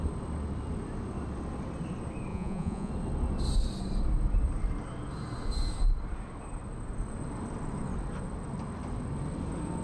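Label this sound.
tram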